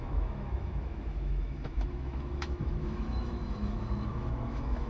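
A 5-ton electric forklift truck running and driving, heard from its cab: a steady low rumble with a wavering motor hum. Two sharp clicks come about half a second apart midway through.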